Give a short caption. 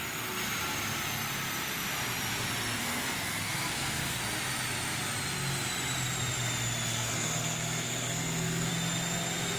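Jaguar XKR's supercharged V8 running under load on a chassis dyno.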